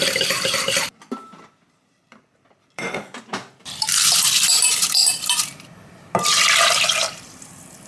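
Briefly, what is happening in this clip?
Rice being washed in a glass measuring jug.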